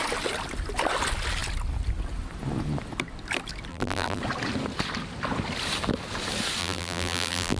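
Fish on a stringer thrashing and splashing in shallow water against the side of an inflatable boat, with a few sharp clicks in the middle. Wind buffets the microphone, most steadily near the end.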